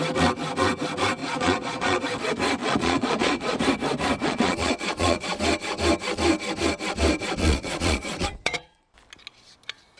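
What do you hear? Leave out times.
Pruning saw cutting through stripped wooden poles with fast, even back-and-forth strokes.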